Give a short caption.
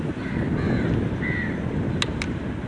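Street ambience heard from a moving bicycle.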